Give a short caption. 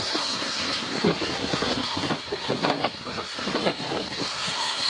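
Radio-controlled 4WD off-road buggies racing around a track, their motors rising and falling in pitch over a constant rough rushing noise.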